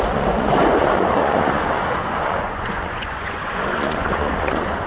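Wind rushing on the microphone over sea waves washing against jetty rocks, with a louder gust about a second in.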